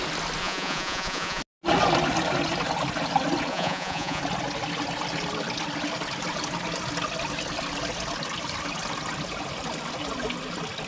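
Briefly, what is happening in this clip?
Shallow stream water running and trickling over rock slabs and between boulders, a steady rush.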